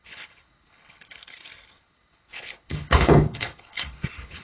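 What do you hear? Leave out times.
Scissors cutting through a sheet of colored paper.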